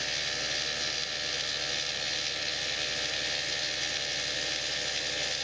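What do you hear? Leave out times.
Piedmont PRD-60 excavator-mounted rock drill boring into rock, a loud, steady hissing, grinding noise as dust blows out of the hole.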